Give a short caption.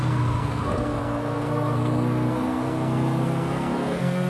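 VW Rabbit race car's engine pulling hard at full throttle, its pitch climbing steadily.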